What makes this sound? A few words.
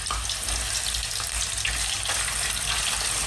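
frying food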